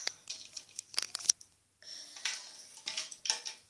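Handling noises from hands moving Lego toys about on a plastic lid: a few sharp plastic clicks in the first second and a half, then scratchy rustling.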